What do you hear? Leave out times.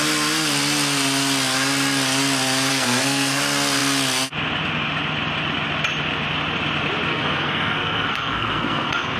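Chainsaw running under load as it cuts into the trunk of a large horse chestnut at its base, its engine note wavering as the chain bites.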